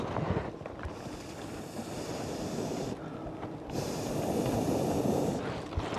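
Wind buffeting the microphone, with a bundle of grass rustling close by. A higher hiss sets in and drops out twice.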